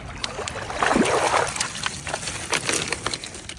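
Water splashing and sloshing as a schipperke swims and paddles through a shallow river with a stick in its mouth. The splashing swells about half a second in, has sharp splashes around two and a half seconds in, and drops away suddenly near the end.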